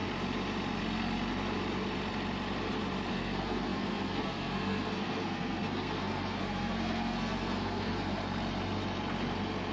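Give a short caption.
Hidromek HMK 102B backhoe loader's diesel engine running steadily as its backhoe arm digs soil.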